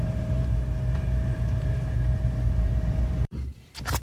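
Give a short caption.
Domestic cat meowing.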